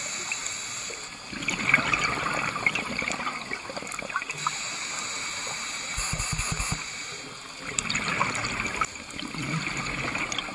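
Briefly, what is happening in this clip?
Scuba regulator breathing underwater.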